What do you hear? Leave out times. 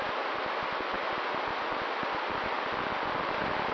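Steady, loud rush of air over the onboard camera of an RC flying wing in flight, mixed with the noise of its Sunnysky 2212 brushless motor and APC 7x5 propeller, which adds a faint steady whine.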